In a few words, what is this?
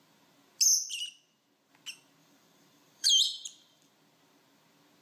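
lovebird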